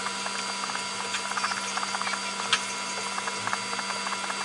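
Fingernails picking and scratching at the surface of a cast resin cylinder, an irregular run of small crackling clicks, with one sharper click about two and a half seconds in, over a steady electrical hum.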